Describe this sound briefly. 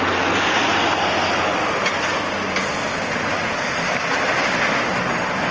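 A Melbourne W class tram running along the street amid passing car traffic.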